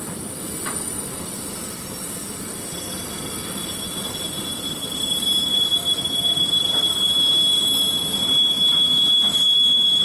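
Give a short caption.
Long freight train rolling around a tight curve.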